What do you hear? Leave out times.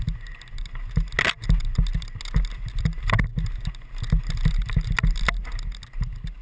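Mountain bike ridden fast down a dirt trail: wind buffeting the mounted camera's microphone in a heavy rumble, tyres hissing over the loose dirt, and the bike knocking sharply over bumps several times.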